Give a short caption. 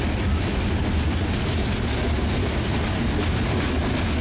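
Freight cars of a Norfolk Southern train rolling past: steel wheels clicking over the rail joints over a steady low rumble.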